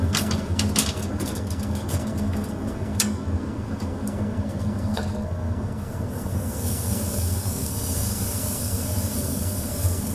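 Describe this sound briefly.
Kitchen cooking sounds: food sizzling over a steady low hum.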